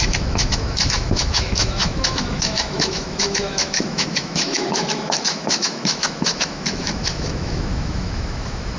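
Stone pestle pounding and grinding a coarse scraped-coconut mixture in a stone mortar: a fast, irregular run of sharp knocks and gritty crunches. Near the end it cuts off abruptly to a quieter hiss.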